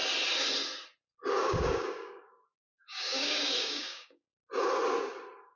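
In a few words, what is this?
breathing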